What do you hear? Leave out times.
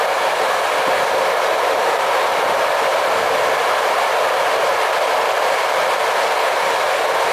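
Passenger train carriage running at speed, heard from inside: a steady rush of wheel-on-rail noise and air, with an occasional faint knock.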